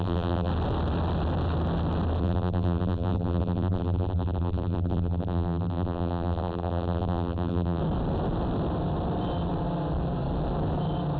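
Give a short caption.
Motor and propeller of a camera-carrying model aircraft in flight, heard loud and close through the onboard camera's microphone: a steady drone mixed with rushing wind.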